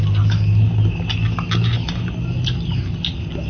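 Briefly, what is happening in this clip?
Eating by hand from a plastic plate: fingers break up fried fish and rice, with scattered small clicks and chewing sounds.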